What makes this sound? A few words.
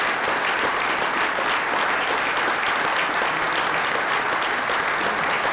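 applause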